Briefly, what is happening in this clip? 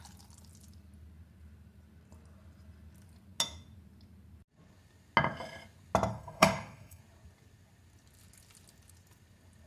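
Metal spoon stirring grated carrot and zucchini with yoghurt in a ceramic bowl: soft scraping and frequent light clinks of spoon on bowl.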